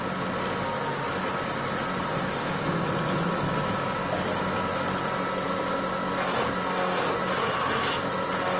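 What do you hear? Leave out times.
Wood lathe running with a steady hum while a hand-held turning tool scrapes and cuts a spinning wooden spindle, with shavings coming off.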